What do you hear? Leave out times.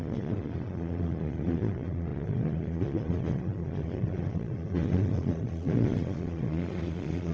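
Electric commuter train running along the track, heard from inside the carriage: a steady low rumble of wheels on rails.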